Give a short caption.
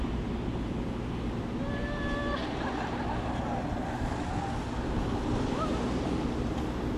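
Steady rumble of wind on the microphone mixed with road traffic.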